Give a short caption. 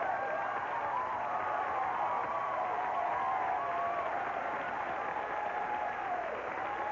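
Comedy club audience applauding steadily, with voices calling out over the clapping.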